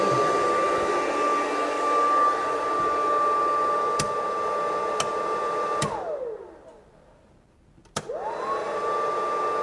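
Hand-held hair dryer running with a steady high whine and a rush of air, with a few sharp circuit-breaker clicks. One snap cuts its power and the motor winds down to a stop. Another click restarts it, it spins back up for about two seconds, and then it is cut off again and winds down: the breaker feeding the outlet is being found and switched off.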